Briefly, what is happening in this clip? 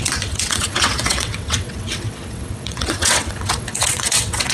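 Small screws and a little screwdriver being handled and put into a small bag: scattered light clicks with rustling of the bag.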